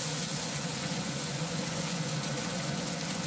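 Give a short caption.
Fried rice sizzling in a wok as a spatula stirs and tosses it, over a steady low hum.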